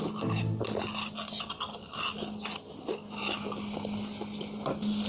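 Drinking the last of the broth straight from a black bowl, then a metal spoon scraping and clinking in the bowl as it is lowered, with one sharp clink near the end. A steady low hum runs underneath.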